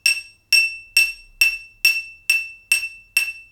Sound effects > Other
Glass applause 32
applause, cling, clinging, FR-AV2, glass, individual, indoor, NT5, person, Rode, single, solo-crowd, stemware, Tascam, wine-glass